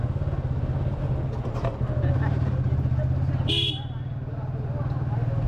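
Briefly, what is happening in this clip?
Motorcycle engine running steadily at low riding speed.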